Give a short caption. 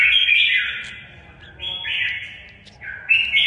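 A red-whiskered bulbul held in the hand gives harsh, rasping squawks, four in a row, as a swab is worked into its beak.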